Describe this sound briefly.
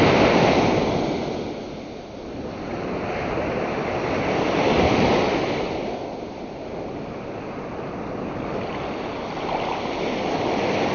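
Sea surf on a sandy beach.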